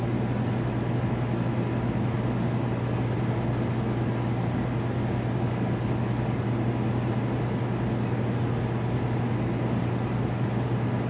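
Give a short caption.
A steady low machine hum over an even background noise, unchanging throughout.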